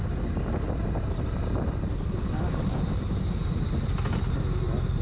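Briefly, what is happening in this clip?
Yamaha V-Star 1300's V-twin engine running steadily at road speed, heard from the rider's seat.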